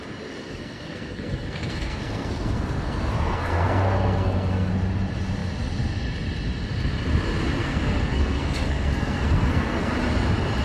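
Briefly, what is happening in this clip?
Freight cars of a Norfolk Southern train rolling past close by: a steady low rumble of steel wheels on rail, with wheel clicks.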